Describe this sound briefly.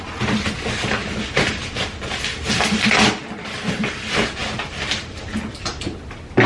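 Paper rustling and crinkling in irregular bursts as white packing paper is handled.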